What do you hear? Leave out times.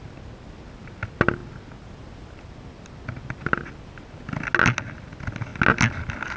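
Irregular clicking, knocking and scraping picked up by a GoPro in its waterproof housing underwater.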